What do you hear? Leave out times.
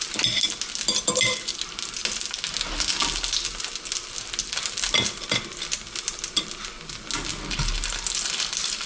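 Fish fingers sizzling in hot oil in a frying pan, a steady crackling hiss.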